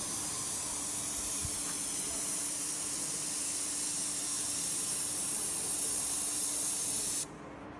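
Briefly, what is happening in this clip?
HYVST SPT 490 airless paint sprayer's gun spraying facade paint: a loud, steady high hiss of atomised paint.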